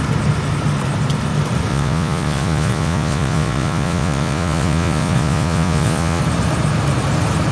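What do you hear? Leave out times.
Rooftop air-conditioning unit running with a steady low hum.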